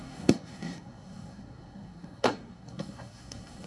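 A cardboard shipping box being opened by hand: several short, sharp snaps and knocks from the flaps and box walls. The loudest comes about half a second in and another about two and a half seconds in.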